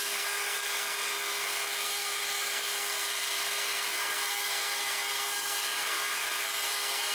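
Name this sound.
hair dryer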